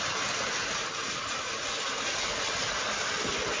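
Battery-powered Tomy Plarail toy trains, one of them the MSE Romance Car, running on plastic track with a steady whir.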